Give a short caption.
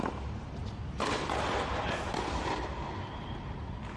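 Tennis rally: racquets striking the ball, heard as a series of sharp pops.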